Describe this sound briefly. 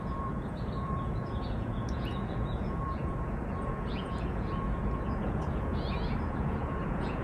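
Steady low background noise with faint, scattered bird chirps.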